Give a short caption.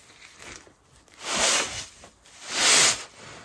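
Sand being worked by hand: a gritty, rustling scrape of sand sliding and being spread.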